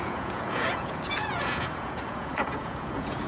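Steady background noise with one sharp click about two-thirds of the way through.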